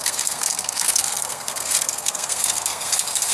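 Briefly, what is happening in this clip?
Dry brush and thin branches rustling and crackling as they are gripped and pulled by hand, a quick irregular run of small cracks and snaps.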